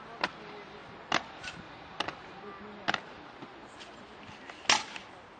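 Honour guard soldiers' boots stamping on stone paving as they goose-step in formation: sharp single stamps a little under a second apart, some doubled. The loudest stamp comes near the end, as the guard halts at the post.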